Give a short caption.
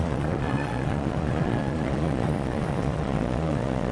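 Several ALCO 830-class diesel locomotives rolling slowly past, their engines running with a steady low rumble over the sound of steel wheels on the rails.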